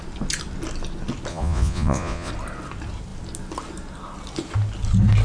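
A person biting and chewing a chip dipped in peppercorn sauce, with small scattered mouth clicks and a short louder moment about five seconds in.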